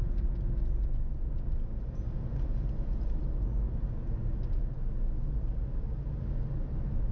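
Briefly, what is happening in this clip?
Steady engine and road rumble of a Škoda Octavia heard from inside the cabin while it drives along a winding road.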